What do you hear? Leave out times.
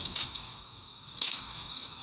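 Fifty-pence coins clinking against one another as they are passed one at a time from hand to hand, about ten short, sharp metallic clicks at irregular intervals.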